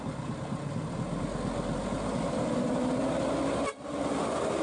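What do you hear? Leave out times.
Diesel engine of a loaded Mitsubishi Canter truck working hard along a rough dirt road, its pitch rising and falling with the throttle.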